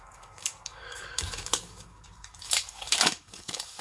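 Foil booster-pack wrapper of Pokémon trading cards crinkling and tearing as it is ripped open by hand, in irregular crackles and rips. The loudest rips come a little past the middle.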